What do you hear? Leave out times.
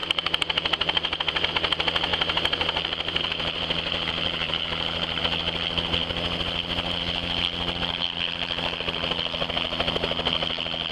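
Two-bladed turbine helicopter hovering and manoeuvring close by.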